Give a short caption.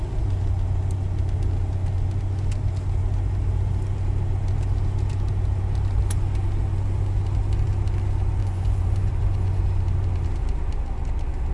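1978 Cadillac Sedan deVille's engine and road noise heard from inside the cabin.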